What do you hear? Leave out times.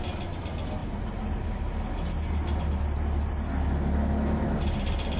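Cummins C8.3 diesel engine of a 1995 Nova Bus RTS running, heard from the rear of the bus while under way.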